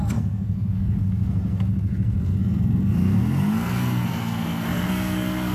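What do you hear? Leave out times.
Can-Am Maverick Turbo side-by-side engine running at low revs.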